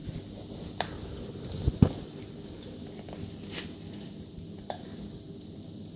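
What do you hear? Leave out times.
Oriental Shorthair cats chewing raw chicken necks: wet squishing with a few sharp crunches of bone.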